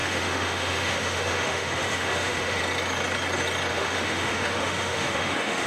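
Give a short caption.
Truck-mounted compressor borewell drilling rig drilling: a loud, steady mechanical din with a low hum beneath it, as compressed air blasts rock dust and cuttings up out of the bore.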